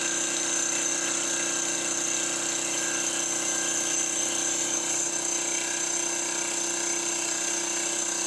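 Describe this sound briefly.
Mini CNC wood lathe running while turning a wooden cup, with a steady high-pitched whine over a low hum.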